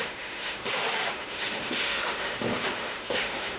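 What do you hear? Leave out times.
Irregular scuffing and scraping of shoes and clothing on sandstone as people climb and squeeze through a narrow rock crevice.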